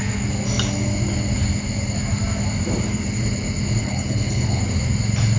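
Steady low background rumble with a constant hum and a thin high steady whine, broken by a single light click about half a second in.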